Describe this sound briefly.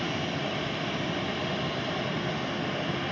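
Turbofan engines of an Airbus A320-family airliner running at taxi power: a steady jet whine over a rumble.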